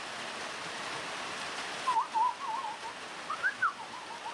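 Warbling, beeping R2-D2-style whistles start about two seconds in and rise once to a higher chirp. Under them runs a steady hiss.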